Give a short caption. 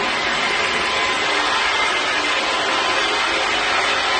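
Klindex Extrema edge floor grinder running steadily as it works along the edge of a stone floor, with a steady machine whine.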